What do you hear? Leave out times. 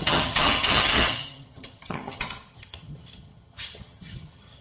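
Small sledge hammer tapping a steel push nut onto a mower deck roller's shaft.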